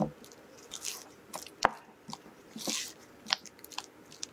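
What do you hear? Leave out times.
Silicone spatula scraping and tapping against a glass mixing bowl while cream cheese and sugar are mixed, with scattered clicks. Later, ingredients are poured into the bowl.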